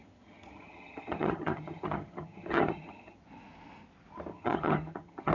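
A handful of hard knocks and clunks as a snorkel body is handled and pulled away from the car's A-pillar and guard, the loudest a sharp knock about three seconds in.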